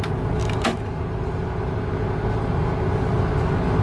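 Steady low hum of an idling diesel locomotive heard inside its cab, with a few small clicks in the first second as the rotary mode selector switch is turned.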